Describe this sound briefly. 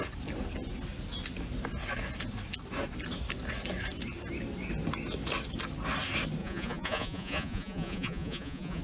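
A steady high-pitched insect drone, crickets or cicadas, under close-up eating sounds: chewing, with many short clicks and crunches, some from chopsticks on a ceramic bowl.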